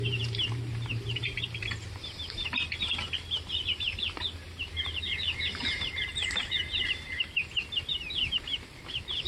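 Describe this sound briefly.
Chickens peeping and chirping faintly.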